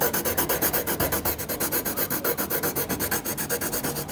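Graphite pencil rubbing back and forth on lined notebook paper, shading in a solid area with quick, even strokes several times a second.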